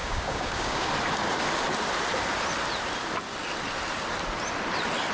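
Steady rushing noise of waves and wind, with a few light clicks.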